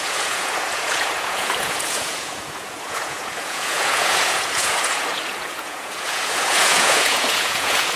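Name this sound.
sea waves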